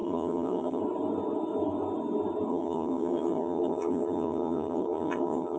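A steady hum with a few light clicks of chopsticks against a stainless steel pot.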